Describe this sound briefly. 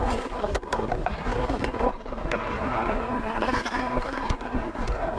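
Distorted rumble and rustle from a body-worn Bluetooth microphone on a hockey goalie, with sharp clicks and knocks from sticks, pucks and skates on the ice.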